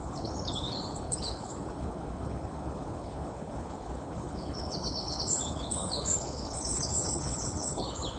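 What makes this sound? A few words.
songbird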